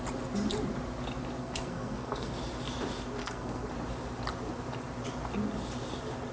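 A person chewing soft raw horse meat sashimi close to a clip-on microphone: faint moist clicks and smacks at irregular intervals.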